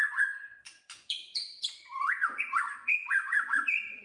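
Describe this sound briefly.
White-rumped shama calling.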